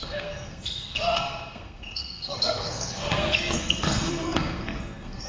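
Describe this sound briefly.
A basketball bouncing on a hardwood gym floor during live play, with players' indistinct shouts and calls in the gym.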